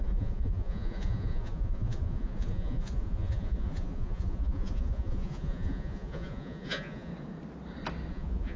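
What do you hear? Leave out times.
Scattered sharp metal clicks and ticks from hand work with a grease gun on the grease fittings of an old rotary hay tedder, over a low rumble.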